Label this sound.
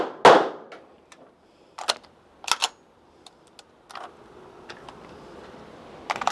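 handgun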